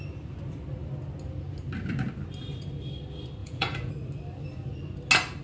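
Three light clinks and knocks of kitchen utensils, about one and a half, three and a half and five seconds in, the last one sharpest and loudest with a short ring, over a steady low hum.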